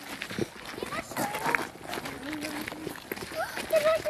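Indistinct voices of people talking as they walk, with footsteps on a gravel path.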